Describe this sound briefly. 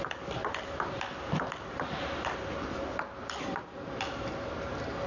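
Table tennis rally.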